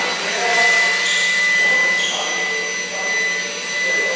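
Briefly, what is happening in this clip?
Walkera QR Spacewalker micro octocopter in flight: its eight tiny 0720 motors and propellers whine steadily, the pitch and loudness wavering up and down as the throttle and direction change.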